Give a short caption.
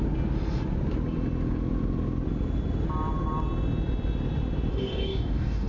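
Motorcycle running at road speed, with heavy wind rush on the helmet-mounted microphone, likely a Kawasaki Z900's inline-four.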